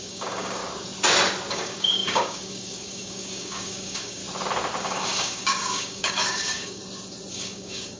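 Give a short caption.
A metal fork clinking and scraping in a pan, with cookware being handled.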